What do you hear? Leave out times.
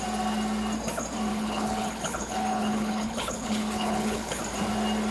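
FastJet II inkjet pattern plotter printing: its motor whine comes in short, evenly repeated passes as the HP 45 cartridge carriage moves across the paper, with regular clicks.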